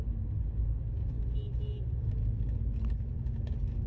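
Car cabin noise while driving: a steady low rumble of engine and road noise heard from inside the moving car, with a few faint clicks about three seconds in.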